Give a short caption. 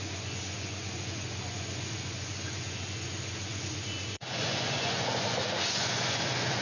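Mustard gravy simmering and bubbling in a steel kadai on the stove, over a steady low mechanical hum.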